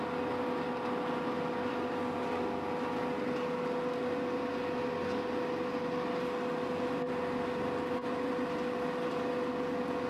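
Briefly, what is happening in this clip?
A true stone paint mixer running steadily, its motor and drive giving a constant hum with a strong steady tone over the churning noise.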